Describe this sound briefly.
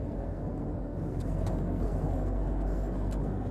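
Car driving on a highway, heard from inside the cabin: a steady low road and engine rumble that swells and eases at times.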